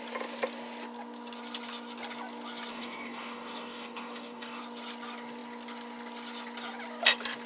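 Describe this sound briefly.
Small clicks and taps of hands handling screws and parts on a metal LED light fixture, over a steady electrical hum.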